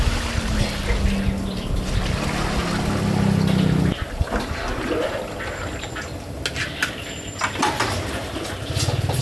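Water poured from a basin into a large wok of frying curry spice paste, a steady pour that stops about three and a half seconds in. After that, metal ladles scrape and knock against the wok as the paste is stirred, with a sharp clack about seven and a half seconds in.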